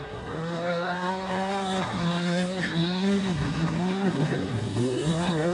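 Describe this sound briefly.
Ford Fiesta rally car on a gravel stage, its engine revving hard with the pitch swinging up and down as it is driven through a bend.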